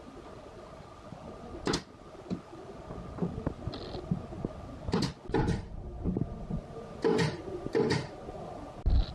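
Pneumatic brad nailer firing into a plywood cabinet: five sharp shots, the last four in two close pairs, with lighter knocks of wood being handled between them.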